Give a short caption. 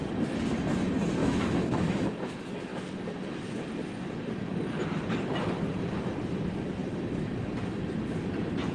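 Covered hopper cars of a Union Pacific freight train rolling past.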